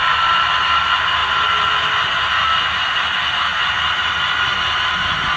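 HO scale freight train of covered hopper cars rolling past close by: a steady whir of small metal wheels running on the rails.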